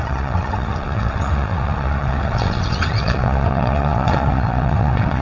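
Outdoor ambience: a steady low rumble, with a few faint, short bird chirps about two and a half seconds in.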